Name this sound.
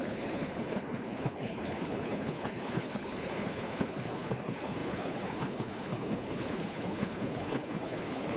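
train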